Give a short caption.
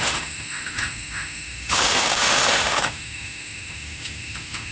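Plastic Maggi noodle packet crinkling and rustling in short, irregular bursts as it is handled and the noodle cakes are shaken out into the camping pot.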